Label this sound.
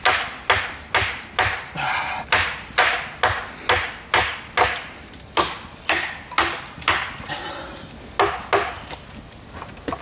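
machete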